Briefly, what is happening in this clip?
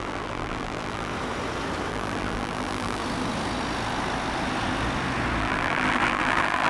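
Road traffic: a car passes close by.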